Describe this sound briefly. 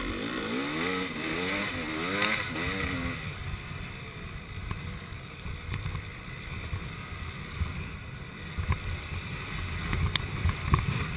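KTM 300 XC two-stroke dirt bike engine running and revving up and down as it is ridden along a rough trail, with sharp knocks from the bike over bumps.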